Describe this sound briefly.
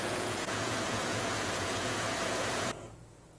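Centerless grinding machine running.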